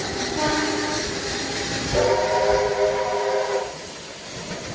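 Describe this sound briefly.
Passing train sounding a multi-tone chord whistle: a long held chord, a short toot.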